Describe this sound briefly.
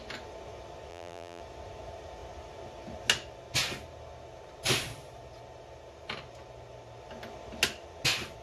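Pneumatic drawbar on a Grizzly G0704 CNC-converted mill being worked to release and seat the tool holder.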